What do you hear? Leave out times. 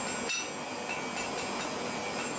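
Hand hammer striking a red-hot billet of bicycle spokes and chain on a steel anvil in a fast, steady run of blows with a metallic ring: forge welding the fluxed strands together at welding heat.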